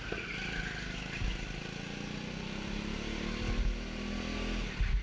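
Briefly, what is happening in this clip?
Go-kart engine revving up and down as the kart is driven round the track, heard from a helmet-mounted camera. The revs climb and fall again and again, dropping sharply several times, with a steady low rumble underneath.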